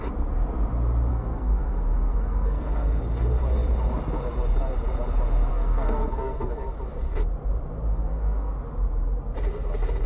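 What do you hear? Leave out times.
Steady low rumble inside a car's cabin, picked up by a dashcam, as the car idles and creeps forward in slow traffic.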